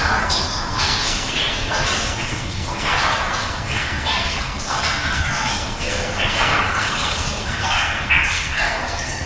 Esch-sur-Alzette, Luxembourg - Deep mine
Sounds of friends walking and after, general overview of the tunnel sounds. We are in the green layer, the most deep place of the mine. Probably nobody went in this place since 80 years, as it's far and difficult to access.